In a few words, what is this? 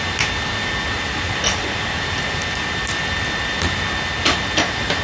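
plastic toy pieces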